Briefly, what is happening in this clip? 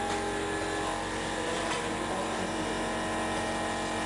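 Induction heating machine running while it heats a bar in its coil: a steady electrical hum with several constant tones over a rushing noise.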